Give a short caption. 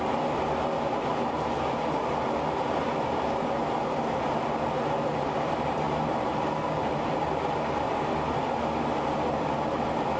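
Steam-driven textile mill machinery running steadily: a loud, continuous, even mechanical noise with no change in pace.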